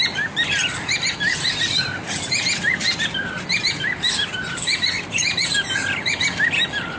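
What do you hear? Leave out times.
A flock of budgerigars chattering continuously, many quick, overlapping chirps and warbles running without a break.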